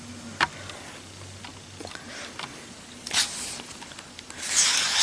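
Pages of a paperback manga volume being handled and turned: a soft tap about half a second in, a brief rustle partway through, and a longer papery rustle near the end as a page is turned.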